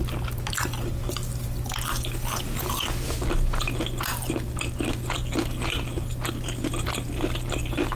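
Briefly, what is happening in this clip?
A person chewing a mouthful of battered deep-fried lobster tail: irregular soft crunches and small wet clicks, over a steady low hum.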